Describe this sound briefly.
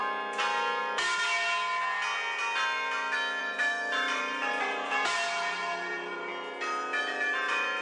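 A ring of eight Ecat-cast church bells in E-flat major, swung on their wheels and rung together in the Roman style (suonata alla romana). The strikes overlap in a dense, continuous peal that starts suddenly.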